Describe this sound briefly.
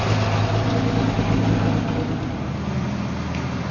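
Two Triumph TR6s' 2.5-litre straight-six engines running as the cars drive past one after the other.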